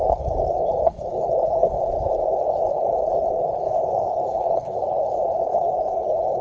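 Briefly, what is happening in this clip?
Amateur radio transceiver receiving Morse code: a steady beeping tone keyed on and off over receiver hiss.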